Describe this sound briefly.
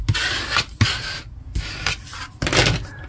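Cardstock sheets being handled: sliding, rubbing against each other and pressed flat by hand, in irregular papery rustles and scrapes.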